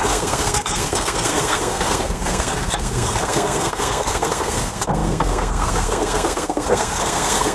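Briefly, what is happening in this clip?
Plastic trash bags rustling and crinkling as they are handled close to the microphone, with a steady low rumble underneath.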